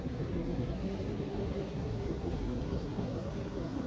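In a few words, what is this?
ocean waves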